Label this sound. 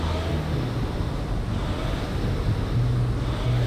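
rowing machine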